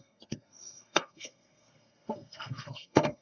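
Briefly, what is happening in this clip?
Stiff cardstock being handled on a cutting mat and a bone folder run along its folded top edge: a series of short taps, rustles and scrapes.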